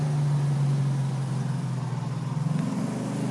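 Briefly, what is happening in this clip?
HT Holden Monaro GTS's small-block Chevy 350 V8 on the move, heard from inside the cabin, its revs rising and falling several times with the throttle.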